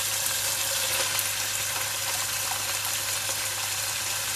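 Chicken pieces frying in oil and ginger-garlic paste in a non-stick pot, a steady sizzling hiss, with a constant low hum underneath.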